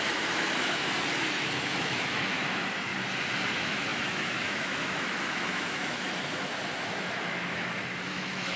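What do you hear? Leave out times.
Steady heavy rain.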